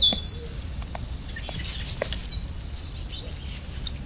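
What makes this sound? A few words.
birds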